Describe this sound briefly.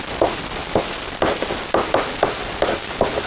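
Pen tapping against an interactive whiteboard while words are handwritten on it.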